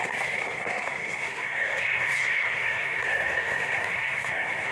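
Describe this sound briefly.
Small electric gear motor of a toy RC dump truck whining steadily as it drives, the pitch wavering slightly with the load.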